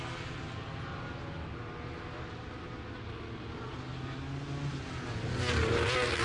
Donington Park Circuit, Derby, United Kingdom - British Motorcycle Grand Prix 2005 ... moto grandprix ...
British Motorcycle Grand Prix 200 ... free practice one ... part two ... one point stereo mic to minidisk ... the era of the 990cc bikes ...